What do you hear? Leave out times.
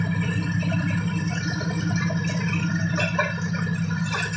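Small stationary engine powering a well-drilling rig, running steadily with a fast low pulse. Irregular clattering from the belts, pulleys and steel frame rides on top.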